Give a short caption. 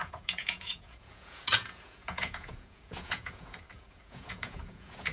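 Small metallic clicks and taps of a tool and wheel nut as a wheel is fastened onto a nitro RC car's axle.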